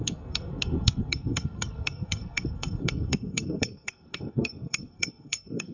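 A hammer drives a metal tent stake into hard ground with about four quick, even strikes a second. Each strike has a ringing metallic clink.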